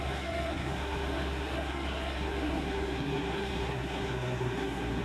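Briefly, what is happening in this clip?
Caterpillar D6G crawler bulldozer's diesel engine running steadily as the blade pushes wet soil.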